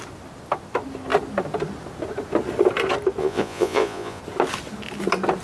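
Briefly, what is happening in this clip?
Plastic housing shells of a Mosquito Magnet Patriot Plus being handled and fitted back together: irregular clicks, knocks and light scrapes of hard plastic.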